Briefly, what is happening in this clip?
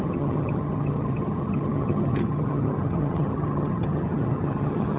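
Road and engine noise heard from inside a moving car, building as it pulls away.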